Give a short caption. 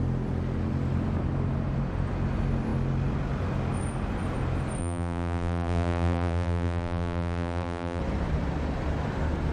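Sports car engines in city street traffic over a constant haze of traffic noise.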